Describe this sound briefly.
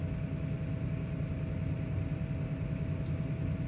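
Tractor diesel engine running steadily, heard from inside the cab, with a constant thin whine above the low rumble.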